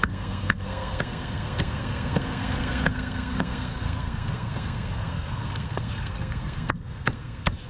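Meat cleaver chopping grilled pork on a round wooden chopping board, sharp chops at uneven intervals, several in a row near the end, over a steady rumble of street traffic.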